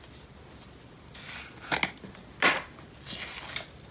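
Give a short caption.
Slime being pulled and scooped out of plastic cups and jars into a glass bowl: scattered short, soft handling noises.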